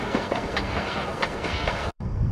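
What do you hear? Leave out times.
Caterpillar D6T XL crawler dozer working close by: its diesel engine runs with a steady hum under a dense clatter of steel tracks.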